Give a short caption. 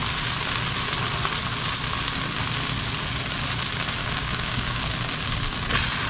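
Ground-beef Salisbury steak patties sizzling in butter in a hot skillet as they sear.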